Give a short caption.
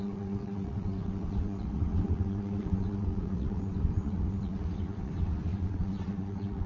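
A steady low hum, with short faint chirps of small birds scattered throughout and low rumbling noise beneath.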